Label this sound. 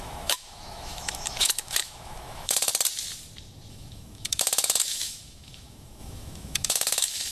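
BB gun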